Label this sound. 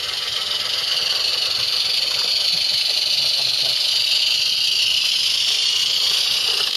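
model steam locomotive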